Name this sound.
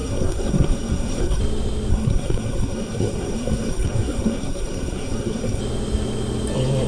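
cough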